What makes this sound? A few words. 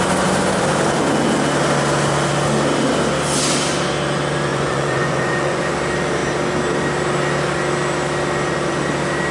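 mechanical hum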